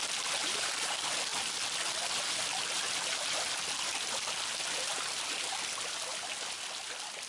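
Water spilling over the ledge of a fountain and splashing into the pool below, a steady rushing that fades out gradually toward the end.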